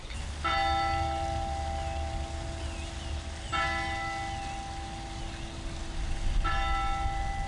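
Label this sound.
bell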